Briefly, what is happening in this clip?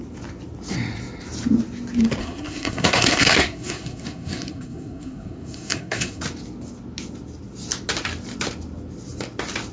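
A deck of oracle cards being shuffled by hand: a run of irregular card flicks and slaps.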